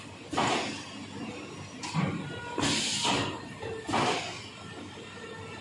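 Automatic L-sealer shrink-wrapping machine and shrink tunnel at work: about eight sharp hissing, clattering bursts at uneven intervals of roughly half a second to a second and a half, over a steady machine background.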